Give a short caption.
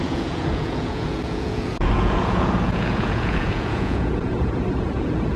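Van Hool Exquicity 18 hydrogen fuel-cell articulated bus: a steady hum with several held tones while it stands.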